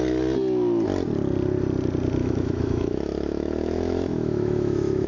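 Loud Kawasaki KLX 110 pit bike, a small air-cooled single-cylinder four-stroke, under way. The engine revs up, drops in pitch about a second in, then runs fairly steadily at speed with a brief dip late on.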